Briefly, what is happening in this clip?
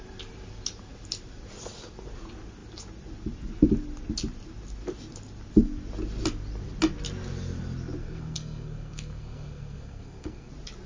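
A person chewing and eating rice and curry by hand close to the microphone: irregular mouth clicks and smacks.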